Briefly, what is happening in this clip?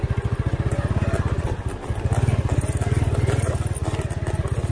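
Honda Win 100's single-cylinder two-stroke engine running under load as the motorcycle rides over rough ground.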